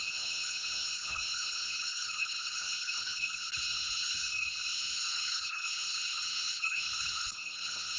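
A steady, high-pitched chorus of calling animals, pulsing faintly about once a second.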